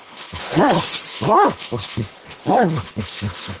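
Blood-trailing dog baying at a downed, wounded buck: three short cries spaced about a second apart, each rising and then falling in pitch.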